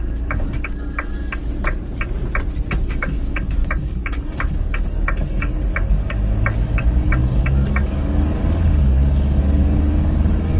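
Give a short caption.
Camper van engine and road rumble heard from inside the cab.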